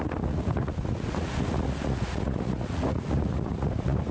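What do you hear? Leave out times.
Steady rushing of a big whitewater river rapid, with wind buffeting the microphone.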